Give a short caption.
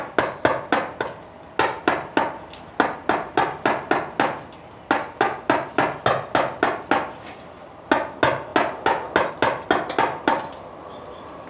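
Mallet striking a chisel into limestone during hand stone carving.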